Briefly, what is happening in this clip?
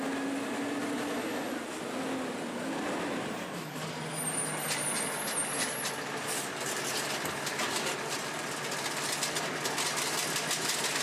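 Diesel Condor garbage truck with an Amrep HX-450 automated side-loader body. The engine revs up and down in steps as the hydraulic arm lifts and dumps a trash cart, with knocks from the arm and cart and short hisses of air.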